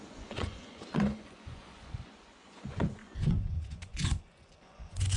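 Handling noise on an FPV racing drone: a series of short clicks and knocks as the LiPo battery and its XT60 power lead are adjusted by hand, the loudest about a second in.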